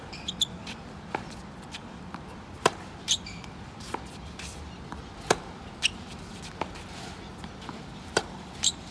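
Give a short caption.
Tennis rally on a hard court.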